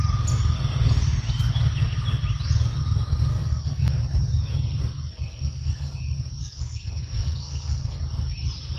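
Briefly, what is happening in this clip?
Outdoor woodland ambience: birds chirping on and off over a steady high insect drone, with a continuous low rumble underneath that is the loudest part.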